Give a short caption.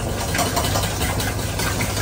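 Metal whisk stirring cheese sauce in a saucepan, clicking against the pan a few times at irregular intervals, over a steady low hum and the faint bubbling of boiling pans.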